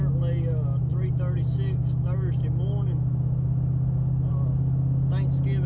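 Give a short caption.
Car driving at night, heard from inside the cabin.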